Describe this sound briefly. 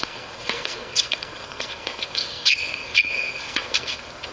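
Tennis rally on an outdoor hard court: sharp pops of racket strikes and ball bounces, irregularly spaced, with footsteps on the court between shots.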